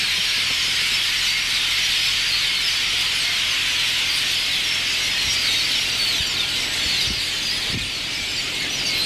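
A large flock of perched songbirds calling all at once: a loud, continuous, dense chatter of many overlapping chirps and squeaks.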